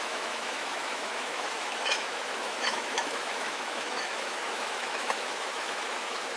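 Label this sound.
stream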